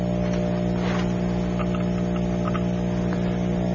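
Steady electrical mains hum, low and buzzy with many overtones, unchanging throughout, with a few light clicks of handling.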